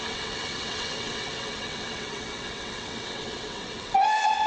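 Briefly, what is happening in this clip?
Steam locomotive standing with a steady hiss of steam.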